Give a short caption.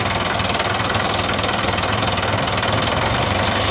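Tractor engine running steadily with a low knocking drone, heard from aboard the tractor.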